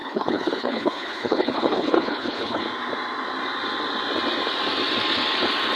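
A motorcycle riding at a steady speed, heard from aboard the bike: a steady engine drone mixed with road noise and an irregular crackle.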